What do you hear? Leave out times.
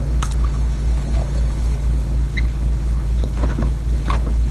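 Person biting and chewing crispy fried chicken, heard as a few faint, scattered crunches and mouth clicks over a steady low hum.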